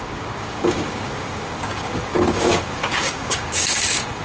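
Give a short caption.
A crumpled wad dabbed and pressed onto a spray-painted poster surface and handled, giving a few scattered soft knocks and rustles.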